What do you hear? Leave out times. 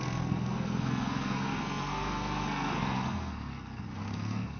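Argo eight-wheel amphibious ATV's engine running under throttle.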